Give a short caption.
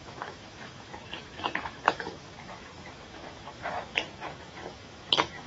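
Several domestic cats eating from a bowl: faint, irregular chewing clicks and crunches, a few sharper than the rest.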